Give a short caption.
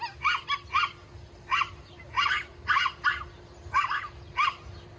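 Dogs barking at each other across a chain-link fence: a German Shepherd pup and small dogs.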